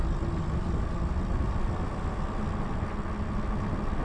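Wind rumbling on the Insta360 X4's built-in microphone, fitted with furry wind muffs, as the e-bike rides at speed: a loud, steady low rumble with a faint steady hum underneath.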